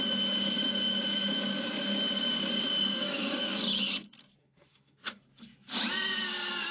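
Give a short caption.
DeWalt XR cordless drill spinning the worm gear of a speed chain binder to tighten a load chain, running at a steady whine.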